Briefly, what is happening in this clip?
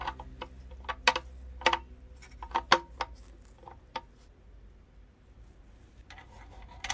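Parts of an antique hand-crank box coffee grinder being handled and fitted together: scattered light clicks and taps of metal parts.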